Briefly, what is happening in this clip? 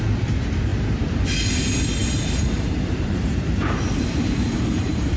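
Double-stack intermodal freight cars rolling past on a curve: a loud, steady rumble of steel wheels on rail. Several brief high-pitched wheel squeals ring out over it.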